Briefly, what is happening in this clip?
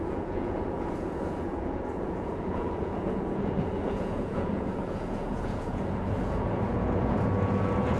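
KiHa 75 diesel railcar running, heard from on board.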